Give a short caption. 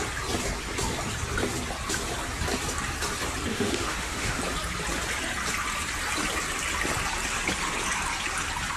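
Steady rush of running water in the drainage channels and culvert pipes of a stone railway underpass.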